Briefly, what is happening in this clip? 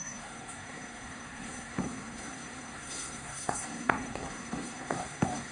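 Onions and chillies sizzling in oil in a nonstick kadai, a steady hiss, broken by a few sharp knocks as eggs are cracked into the pan.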